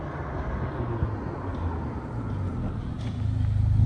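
Mercedes A45 AMG's turbocharged four-cylinder engine, with a stage 2 downpipe, running as the car drives up, its low exhaust note growing louder near the end as it closes in.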